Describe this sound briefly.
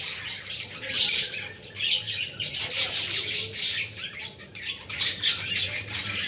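Several caged budgerigars chattering and chirping all together in a dense, continuous stream of short high calls.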